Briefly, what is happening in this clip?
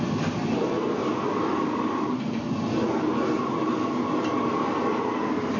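Commercial gas wok burners running at high flame with a loud, steady rush, with the clatter of a metal ladle against a carbon-steel wok as noodles are stir-fried.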